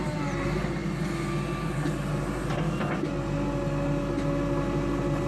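JCB backhoe loader's diesel engine running steadily as the backhoe arm digs, with a few short knocks around the middle, the sharpest a little past halfway.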